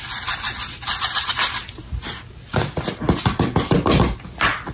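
Black pepper being dispensed into the pot: quick rhythmic scratchy strokes for about two seconds. Then a series of sharp knocks and clicks.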